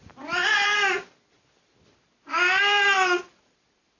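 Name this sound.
cat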